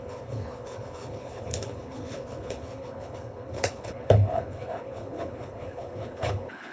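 Long kitchen knife cutting through a large winter melon on a wooden cutting board: faint scraping of the blade through the hard rind and flesh, with a few sharp clicks and a soft knock a little past four seconds in, as the melon falls apart into halves.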